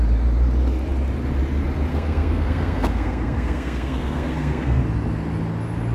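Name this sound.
car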